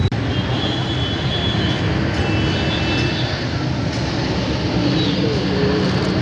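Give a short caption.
Street traffic in a jam: engines of scooters, motorcycles and cars running in a steady din.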